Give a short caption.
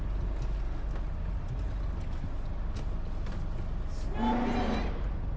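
A motor cruiser's Volvo Penta engine running steadily under way, a continuous low drone.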